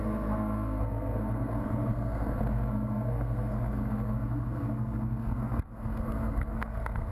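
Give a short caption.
Stand-up jet ski engine running at speed, mixed with rushing water spray and wind on the camera.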